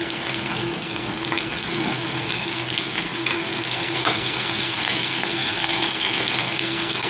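Besan pakoras deep-frying in hot oil in a metal kadai: a steady sizzle with crackling as a slotted spoon stirs them, and one sharp tap about halfway through.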